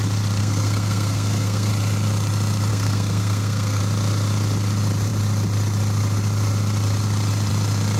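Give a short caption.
Small petrol generator engine mounted on the front of a motorcycle, running steadily at high speed as it spins a large propeller fan.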